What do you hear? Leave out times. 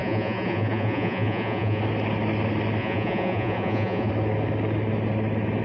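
Helicopter hovering, a steady unbroken drone with a strong low hum.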